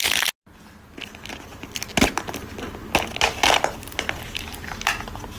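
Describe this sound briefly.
A toy capsule ball being unwrapped by hand: its thin plastic wrap crinkles and tears in irregular bursts, with sharp plastic clicks as the ball is pulled open.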